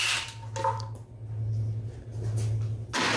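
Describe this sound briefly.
Cordless impact driver with a socket hammering bolts loose on an engine's bottom end, in about a dozen short bursts, some coming in quick runs of three.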